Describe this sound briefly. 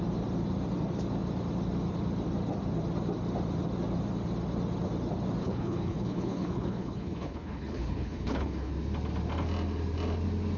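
Dodge M37 truck's flathead straight-six engine running at a steady low speed as the truck crawls along a muddy trail.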